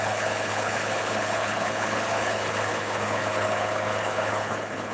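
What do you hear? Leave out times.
Bobcat 751 skid steer loader's diesel engine running steadily at working speed while the machine dumps and pushes dirt with its bucket.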